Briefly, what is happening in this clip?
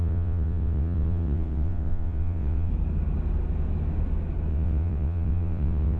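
Cabin sound of a Toyota Land Cruiser Prado LJ78's 2.4-litre four-cylinder turbo diesel under way.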